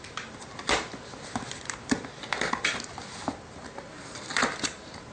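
Knife cutting the packing tape on a cardboard box, heard as scattered clicks, scrapes and knocks of the blade and hands on the box; a sharp knock about half a second in is the loudest.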